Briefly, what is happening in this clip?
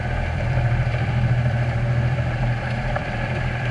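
Boat engine noise heard underwater through a GoPro's housing: a steady low drone that dips briefly now and then, with fainter higher hum lines above it.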